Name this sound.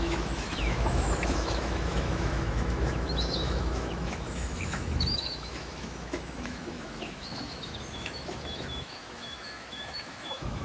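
dough kneading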